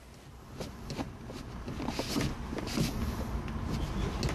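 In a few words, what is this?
gear linkage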